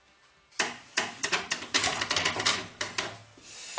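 Wooden workpieces handled on a workbench: a quick run of clicks and knocks of wood on wood, with a louder knock and scrape near the end.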